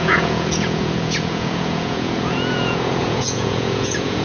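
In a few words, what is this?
animal squeak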